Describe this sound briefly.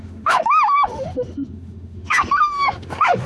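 A dog barking, yelping and whining in about six short bursts, the pitch sliding up and down, over the faint steady hiss of the car wash outside the car. The dog is anxious at being in the car wash.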